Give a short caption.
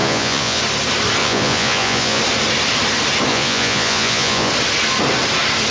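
Large electric drum wood chipper (YBX218, 110 kW main motor) running: a loud, even noise with a faint steady hum under it.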